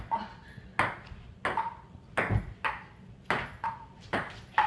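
Table-tennis ball clicking back and forth in a steady rally, struck by the paddles and bouncing on the table, about two to three sharp clicks a second, some with a short ringing ping.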